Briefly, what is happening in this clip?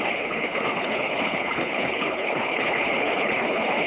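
Steam-hauled branch-line train running along the track.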